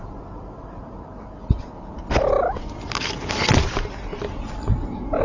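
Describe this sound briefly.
Cat meowing.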